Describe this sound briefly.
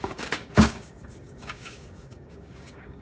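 Hands handling trading-card packs and cardboard on a tabletop.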